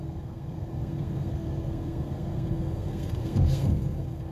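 Car engine running, heard from inside the cabin as a steady low rumble with a faint hum, and a single low thump about three and a half seconds in.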